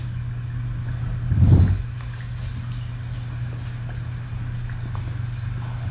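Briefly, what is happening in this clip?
A steady low hum, with scattered short knocks and rustles as a person moves about the room handling things.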